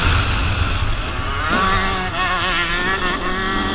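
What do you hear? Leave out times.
1996 Kawasaki KX250 two-stroke single-cylinder engine being ridden hard on a motocross track, revving up and dropping back again and again as it shifts and the throttle opens and closes.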